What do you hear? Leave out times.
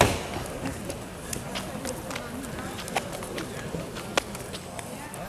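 Background chatter of several people talking.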